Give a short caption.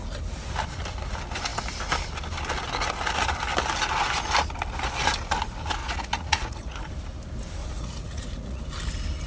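Eating French fries: chewing, with the scrape and rustle of the paper fry carton in several bursts, over a steady low rumble inside a vehicle cabin.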